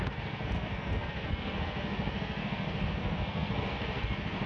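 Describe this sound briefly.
Running noise of an express passenger train at speed, heard at the coach doorway: a loud, steady rumble of wheels on rail mixed with rushing wind.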